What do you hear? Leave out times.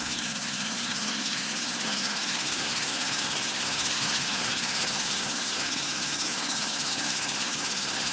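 Vertical spiral vibrating elevator running: a loud, steady mechanical hum with a dense hiss over it.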